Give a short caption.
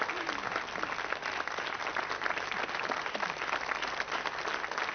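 Studio audience applauding.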